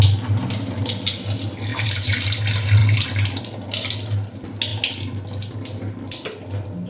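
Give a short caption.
Kitchen tap running into a steel pot of chickpeas as they are rubbed and rinsed by hand, water splashing.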